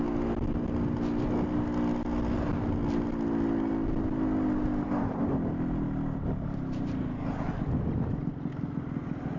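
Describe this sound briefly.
Yamaha RX King two-stroke motorcycle engine running under the rider at cruising speed.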